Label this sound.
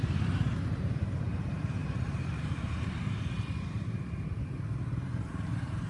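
motor vehicle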